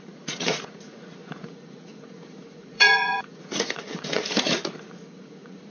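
Flour being scooped with a plastic measuring cup and poured into a plastic mixing bowl: soft scraping and rustling, once about half a second in and again for about a second near the end. About two and a half seconds in, a short steady beep sounds, louder than the flour.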